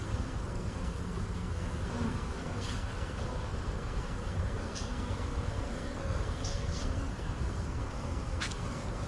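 Honeybee colony buzzing from an opened Langstroth hive, a steady even hum of many bees, with a few faint clicks scattered through.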